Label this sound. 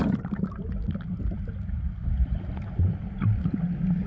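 wave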